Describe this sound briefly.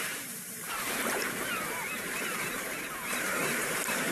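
Sea waves washing, with wind noise on the microphone, rising and falling in irregular surges.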